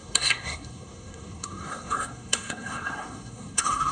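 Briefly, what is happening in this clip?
Metal spoon scraping yogurt out of a stainless-steel measuring cup into a glass bowl: a run of short scrapes and clinks.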